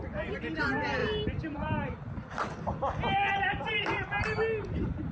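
A slowpitch softball bat (TruDOMN8) hitting a pitched softball: one sharp crack about two seconds in, the loudest sound, with a fainter click about two seconds later. Men's voices talk faintly around it.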